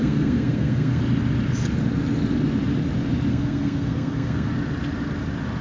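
A steady low rumble with a constant hum, and one faint click about one and a half seconds in.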